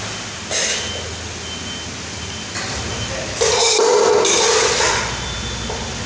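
Aluminium cooking pot scraping and shifting on a tiled floor while food is scooped out of it by hand: a short scrape about half a second in, then a louder rough scraping for about a second and a half from about three and a half seconds in.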